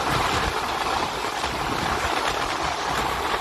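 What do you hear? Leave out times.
Express passenger train running at speed, heard on board: a steady noise of wheels rolling on the rails.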